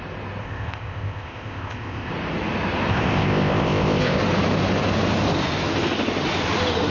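BRB class 622 diesel multiple unit approaching and running past along the platform, its engine hum and rolling noise growing louder over the first few seconds and then staying loud as it goes by close.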